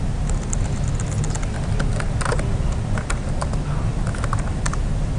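Typing on a computer keyboard: a run of faint, irregular key clicks that stops about four and a half seconds in, over a steady low hum.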